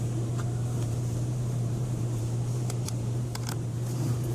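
A few short clicks of the plastic amplifier cover and its body clips being pressed into place, over a steady low hum.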